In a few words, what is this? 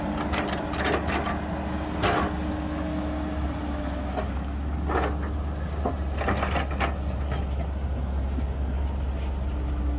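heavy machinery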